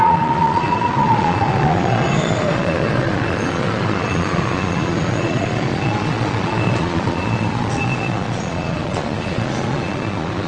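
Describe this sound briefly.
An emergency siren wailing, its pitch rising and falling in slow sweeps several times.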